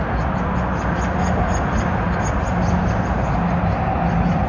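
Steady wash of distant city traffic with a low hum that comes and goes, and faint, quick high-pitched chirps repeating several times a second.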